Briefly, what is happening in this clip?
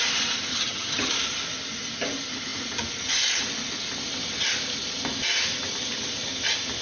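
Chopsticks knocking and scraping against a stainless steel pot as noodles are stirred in boiling water. There are many short irregular clicks over a steady bubbling hiss.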